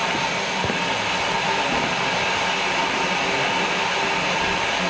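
BR Standard Class 2 steam locomotive standing at rest, with steam hissing out steadily from beneath it.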